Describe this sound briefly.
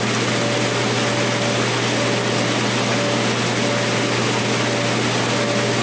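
Steady hum and hiss of aquarium equipment running, with a faint higher tone that pulses on and off at an even rhythm.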